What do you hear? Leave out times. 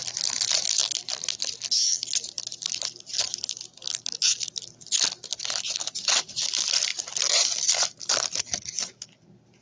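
Foil wrapper of a trading-card pack being torn open and crinkled by hand.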